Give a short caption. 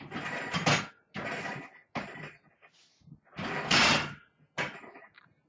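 Loaded barbell racked onto the power rack's hooks after a set of squats.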